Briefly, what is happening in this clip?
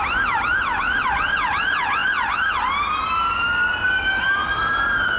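Sirens of UK emergency vehicles responding.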